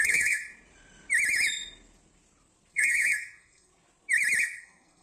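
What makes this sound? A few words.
parrot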